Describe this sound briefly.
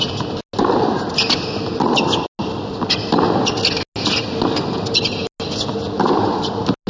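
Tennis rally on a hard court: a serve.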